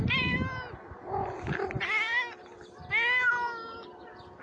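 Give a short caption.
A cat meowing over and over.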